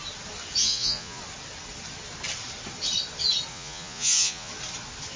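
A few short, high chirps of small birds, with a brief crinkle of plastic parcel wrap being handled about four seconds in, the loudest sound.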